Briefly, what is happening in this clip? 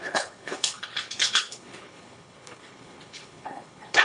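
Irregular clinks and knocks as a peanut butter jar and an electric hand mixer with its beaters are handled at a kitchen counter.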